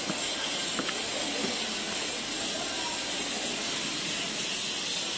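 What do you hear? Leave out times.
Steady loud hiss with faint, indistinct voices beneath it.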